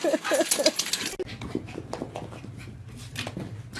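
A dog calling in a quick run of short pitched calls, about four or five a second, that stops abruptly about a second in. After that there are only faint knocks over a low steady hum.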